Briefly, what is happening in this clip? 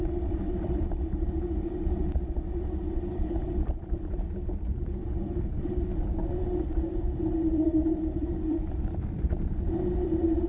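Fat bike rolling over a grassy track.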